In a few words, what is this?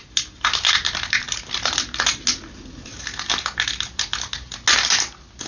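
foil wrapper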